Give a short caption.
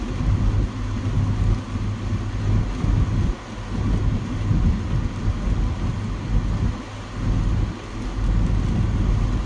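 Heavy rain beating on a car's windshield and body, heard from inside the cabin, over a steady low hum.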